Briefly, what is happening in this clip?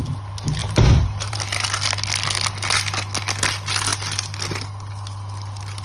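Plastic instant-noodle seasoning sachets crinkling and tearing in irregular bursts as they are opened and emptied. One sharp knock comes later on, over a steady low hum.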